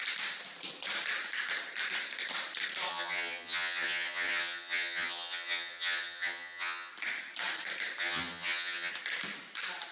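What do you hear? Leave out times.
Tap shoes striking a hard studio floor in fast, irregular runs of taps, the quick toe and heel strikes of a tap dance routine.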